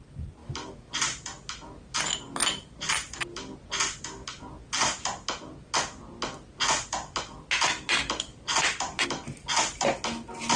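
A metal spoon clicking against a glass mixing bowl, a quick, irregular run of light clicks as seasonings are spooned in and stirred into a sauce. The clicks start about a second in and come thicker and louder near the end, while the stirring.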